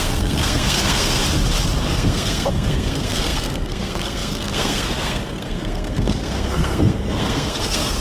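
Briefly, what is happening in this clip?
Heavy wind buffeting the microphone, mixed with rain and road noise, while driving through a severe thunderstorm.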